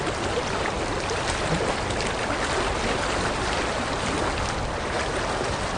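Rushing river water running over rapids: a steady, even rush.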